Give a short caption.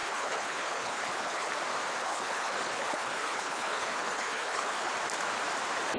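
Steady rush of a mountain stream's running water.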